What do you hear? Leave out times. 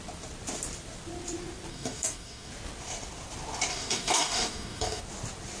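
Scattered light clicks and scrapes, with a few sharper clicks.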